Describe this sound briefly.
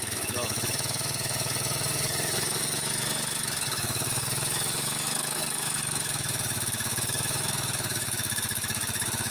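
Yamaha Mio Soul's air-cooled single-cylinder four-stroke scooter engine idling steadily with a very rough mechanical clatter from the cylinder head and block. On teardown the cause proves to be a seized oil pump that left the head running dry.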